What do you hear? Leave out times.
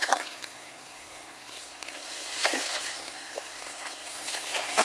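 Water splashing as a hooked crucian carp thrashes at the lake surface while it is drawn into a landing net.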